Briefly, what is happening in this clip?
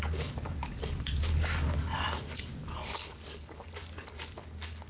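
Close-miked crunching and chewing of pani puri: crisp hollow puri shells filled with spicy water crack between the teeth, and wet chewing follows.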